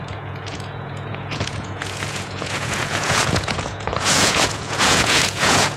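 Rustling and scratching as a small squirrel scrambles over fabric, growing louder after a couple of seconds into three or four loud bursts of rustle near the end, over a low steady hum.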